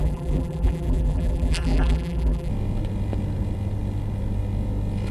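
Steady low hum, with a couple of faint clicks about one and a half seconds in.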